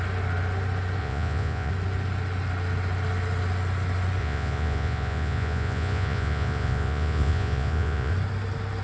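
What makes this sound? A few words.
bulldozer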